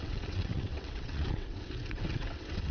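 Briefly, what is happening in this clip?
Wind buffeting the microphone of a bicycle-mounted camera during a ride, a fluttering low rumble over steady rolling noise from the bike.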